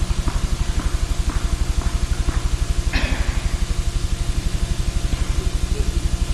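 A loud, low hum with a rapid, even pulse, with a few faint taps over it.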